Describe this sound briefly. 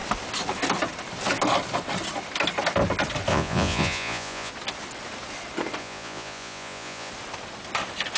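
Plastic clicks and knocks from a replacement factory navigation radio unit being fitted and pushed into a truck's dash opening.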